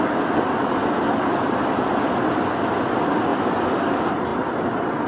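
Steady outdoor background noise, an even rush with no distinct tone, broken by two brief sharp clicks: one a fraction of half a second in, the other near the end.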